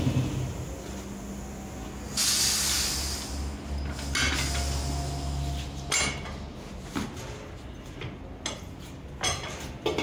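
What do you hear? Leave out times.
Pneumatic tyre changer at work.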